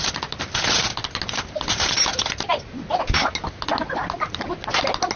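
Metal spoon stirring a thick seasoning sauce of chopped onion, chili powder and oil in a ceramic bowl: quick, repeated clinks and scrapes of spoon against bowl, busiest in the first couple of seconds.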